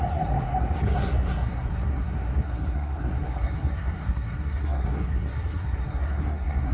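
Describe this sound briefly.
Interior ride noise of an NJ Transit Multilevel passenger coach running at speed.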